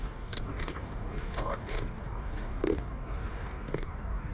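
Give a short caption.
Knife cutting along a longnose gar's tough, armoured scaly hide, giving irregular crunching clicks as the blade works through the skin and scales.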